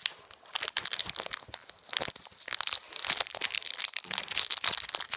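Foil wrapper of a Pokémon card booster pack crinkling and tearing as it is ripped open by hand, in a rapid, irregular crackle.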